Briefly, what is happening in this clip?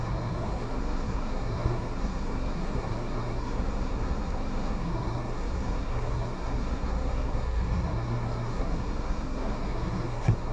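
A car driving along a road, heard from inside the cabin: a steady low rumble of tyres and engine, with a single sharp click late on.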